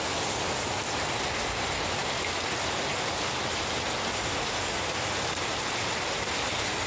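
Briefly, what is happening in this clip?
Steady hiss of heavy rain falling.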